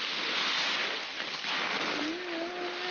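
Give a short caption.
Dry leaf litter rustling and crackling in repeated swells as it is raked together and gathered up for buffalo bedding.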